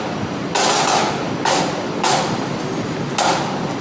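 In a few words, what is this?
drum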